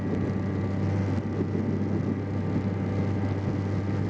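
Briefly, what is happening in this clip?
Vespa PX 125's two-stroke single-cylinder engine running steadily on the move.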